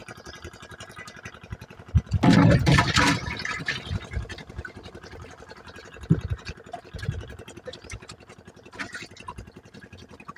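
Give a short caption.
Mesh fish trap being handled and shaken out in a wooden boat.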